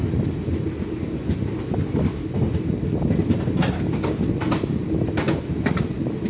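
Indian Railways express passenger train running, heard from on board: a steady rumble of wheels on the rails, with a run of sharp clacks from about halfway in as the wheels cross track joints.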